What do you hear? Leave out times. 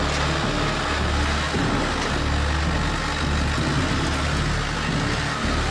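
Bobcat T190 compact track loader's diesel engine running as the machine drives and works.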